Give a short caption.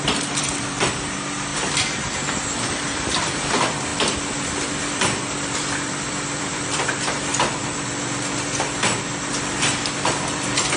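Chaosheng CS-G8803L automatic paint roller making machine running: a steady motor hum under frequent sharp clacks of the mechanism.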